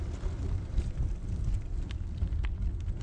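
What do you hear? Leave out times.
Steady low rumble of a vehicle on the move, with road and wind noise.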